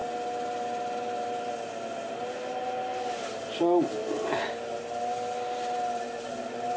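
Small wood lathe running with a steady motor whine while a cloth rubs polish onto the spinning bowl; the pitch wavers slightly a few times.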